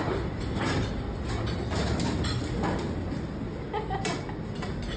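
Knocks and bumps of metal diner stools being leaned on and climbed over, over a steady low rumble; the loudest knock comes about a second in.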